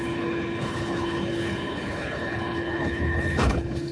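Stockholm subway train with its sliding doors closing: a steady tone sounds over the car's rumble, and the doors shut with a single loud thud about three and a half seconds in.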